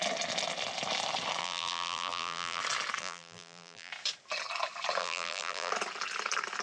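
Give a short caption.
Hot coffee poured from a camping coffee press into a steel mug, in two pours whose splashing rises in pitch as the vessel fills. Faint scattered ticks follow.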